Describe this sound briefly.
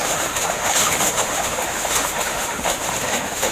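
A flock of caged laying hens clucking and calling in a continuous chorus, with a few sharp clicks and knocks.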